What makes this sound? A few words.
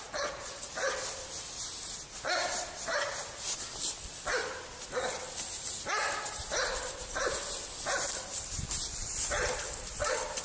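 dog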